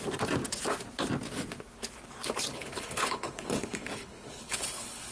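Manila-folder cardstock rustling and scraping as hands slide one piece into another and press it flat, irregular short strokes of paper sliding on paper.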